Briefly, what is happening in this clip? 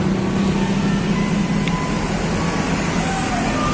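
Diesel engine of a Mercedes-Benz coach running as the bus moves slowly across the yard, a steady low hum.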